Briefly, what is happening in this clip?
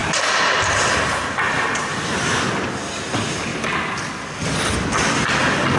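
Hockey skate blades scraping and carving on ice, with several sharp thuds and knocks scattered through, from pucks, sticks and pads striking.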